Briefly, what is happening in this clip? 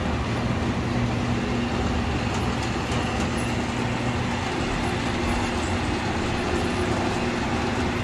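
Toy trains running on a large model railway layout: a steady electric whirring rumble with a constant low hum.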